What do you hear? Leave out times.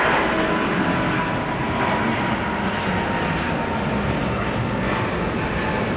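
Rolls-Royce Trent 1000 turbofans of a Boeing 787-9 taxiing: a steady jet rush with a thin whine, easing slightly as the airliner moves past.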